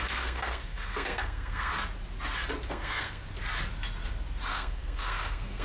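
Paintbrush strokes working a thick SpreadStone stone coating, flecked with stone chips, into a countertop: faint, repeated scrubbing strokes about twice a second.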